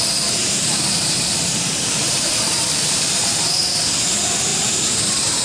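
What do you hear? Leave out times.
Small L6036 RC quadcopter flying, its motors and propellers giving a steady high whine and hiss that drifts up and down in pitch.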